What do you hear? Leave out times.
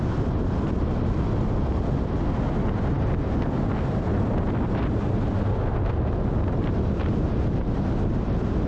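Steady, heavy wind rush on a GoPro's microphone while riding a Honda CB400SF motorcycle at speed, with the bike's running noise buried underneath.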